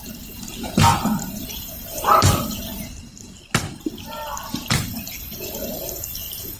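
Blows of a wooden fence post striking down at a snake on the ground: five sharp knocks about a second and a half apart, the second and third loudest.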